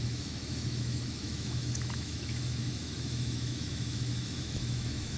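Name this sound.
engine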